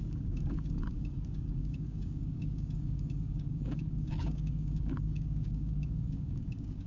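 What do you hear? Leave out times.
Vehicle engine and tyre rumble heard from inside the cab while driving on snow-covered streets, with scattered light rattles and clicks.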